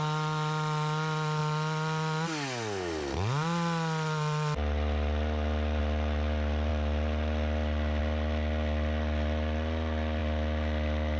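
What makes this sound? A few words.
chainsaw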